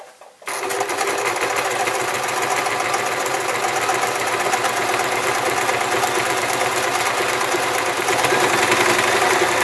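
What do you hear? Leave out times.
Domestic electric sewing machine running steadily as it stitches a seam through hammock fabric.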